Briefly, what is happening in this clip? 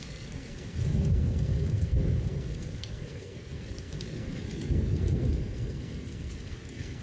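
Light rain falling steadily, with distant thunder.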